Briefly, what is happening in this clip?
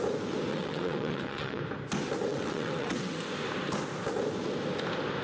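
Several irregular sharp cracks of gunfire during street combat, over a steady loud rumble that fits the tanks' diesel engines running.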